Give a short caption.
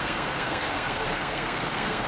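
Steady rain falling, an even, unbroken hiss with no pauses.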